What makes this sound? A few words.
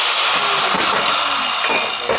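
angle grinder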